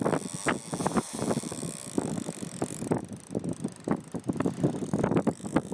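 Big-game lever-drag fishing reel being cranked against a large tuna, with quick irregular clicks and knocks, over wind on the microphone and rough water against the hull.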